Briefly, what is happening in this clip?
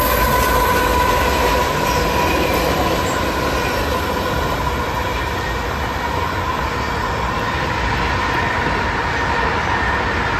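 BNSF office-car special train rolling past.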